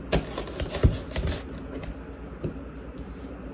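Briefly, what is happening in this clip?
Irregular clicks, taps and knocks of small hard objects being handled, some in quick clusters, over a low steady hum.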